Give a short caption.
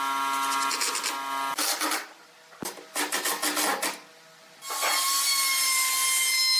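Cordless impact driver running in short bursts as it drives screws into wood.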